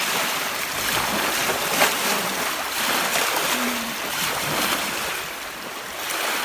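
Small lake waves washing and lapping onto a pebble-and-sand shore, a steady rushing wash that swells and eases. A single sharp click about one and a half seconds in.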